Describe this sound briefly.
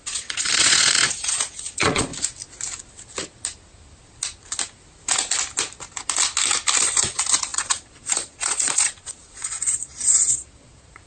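Glitter, sequins and tiny microbeads being handled and sprinkled from small containers and packets into a glass dish of silver glitter: a run of short, irregular rustling and crinkling bursts with brief pauses.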